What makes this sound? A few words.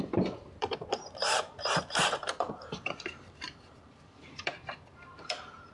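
power tool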